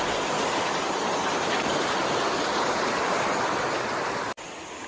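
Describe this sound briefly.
Shallow rocky stream, water rushing over stones and small cascades as a steady wash of noise.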